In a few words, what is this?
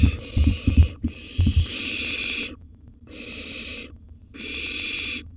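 barn owl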